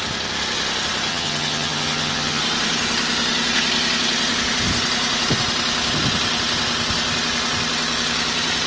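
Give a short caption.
Honda Acty truck's small three-cylinder engine idling steadily, with occasional short low thumps and rumbles over it.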